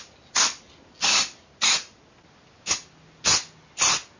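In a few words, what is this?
spray can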